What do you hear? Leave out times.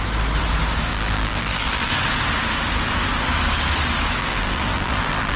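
City traffic on a rain-wet street.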